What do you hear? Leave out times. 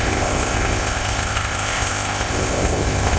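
Two-stage snow blower's small gasoline engine running steadily under load while clearing deep snow and throwing it out the chute.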